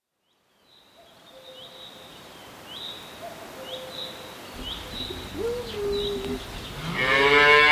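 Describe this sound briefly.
Dairy cows mooing.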